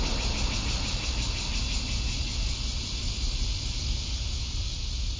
In the square in front of the temple, Cicadas cry, Aircraft flying through
Sony PCM D50+ Soundman OKM II
New Taipei City, Bali District, 西部濱海公路278號, 4 July 2012, ~13:00